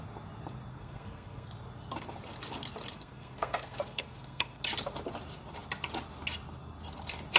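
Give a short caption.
Scattered clicks and knocks of parts being handled.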